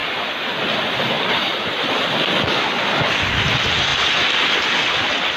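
Small waves washing over a stony shore, with wind buffeting the microphone. There is a single sharp click a little under two and a half seconds in.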